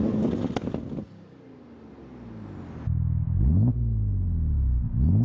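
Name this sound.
car engine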